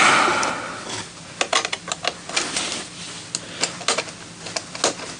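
A knock as the iMac's aluminium RAM access door is pressed home, then irregular light clicks and taps of metal as the door and a screwdriver are handled to screw it shut.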